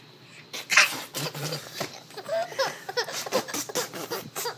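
A seven-month-old baby laughing in short, breathy bursts, several a second, starting about a second in, with squealing giggles in the middle.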